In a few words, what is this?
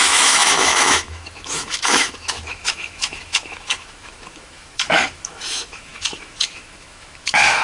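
eating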